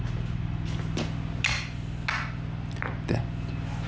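A few sharp knocks of hockey gear being set down on a concrete floor, the loudest about one and a half seconds in, over a steady low hum.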